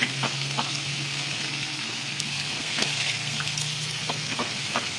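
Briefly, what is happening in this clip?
Mallard ducks quacking over a steady trickle of running water.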